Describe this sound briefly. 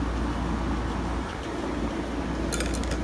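A steady low hum.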